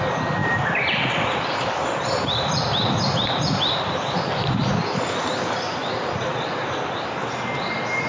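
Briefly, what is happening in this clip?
Woodland birdsong: many small birds chirping constantly.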